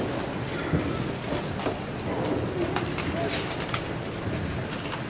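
Scattered crackles and clicks of paper being handled by a band, over a low steady room background.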